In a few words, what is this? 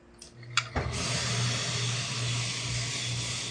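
steam iron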